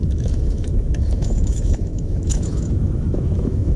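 Wind rumbling on the microphone, with scattered light clicks and metallic jingles from two baitcasting rods, their reels and a dangling spinnerbait knocking together as they are carried over jetty rocks.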